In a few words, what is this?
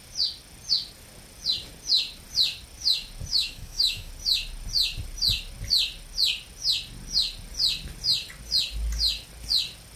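chick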